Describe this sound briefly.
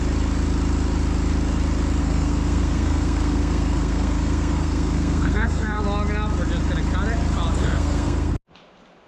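A loud motor running steadily.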